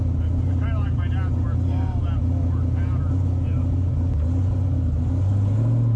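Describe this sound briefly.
Supercharged 427ci LS V8 with a 4.5L Whipple blower, heard from inside the car's cabin.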